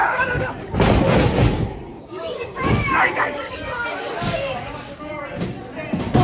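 A wrestler's body slammed onto the canvas-covered boards of a wrestling ring: one heavy, booming thud about half a second in. Near the end come two sharper slaps on the mat, a second apart, from the referee counting a pin.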